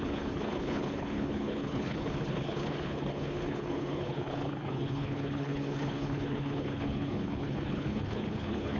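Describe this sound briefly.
AgustaWestland AW109 helicopter lifting off from a low hover and climbing away: loud, steady rotor and turbine noise.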